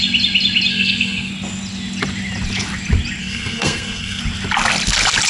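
A small bird sings a fast run of repeated high chirps for about the first second and a half, over a steady low hum. A single sharp click comes about four seconds in, then a short rushing hiss near the end.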